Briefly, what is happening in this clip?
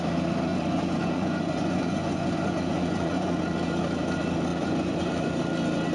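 Toro Dingo compact utility loader's engine running steadily at constant speed under load, while the rotating drum of its Harley power rake churns through loose driveway gravel.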